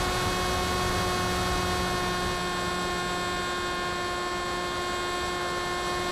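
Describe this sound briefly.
Electric motor and pusher propeller of an FX-61 Phantom flying wing, heard from the onboard camera as a steady whine.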